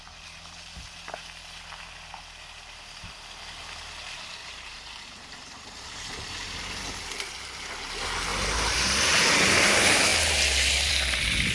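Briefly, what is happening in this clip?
Land Rover Freelander 2 and Mitsubishi Shogun Sport diesel 4x4s on street tyres driving one after the other up a muddy track.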